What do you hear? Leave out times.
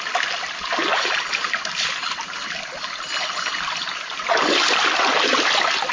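Shallow muddy stream trickling, with hands and feet splashing in the water.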